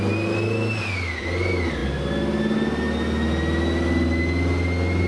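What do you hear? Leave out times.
VW Beetle engine revving on a chassis dynamometer.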